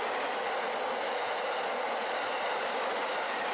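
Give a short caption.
Electric commuter train passing close by, wheels clattering over the rail joints.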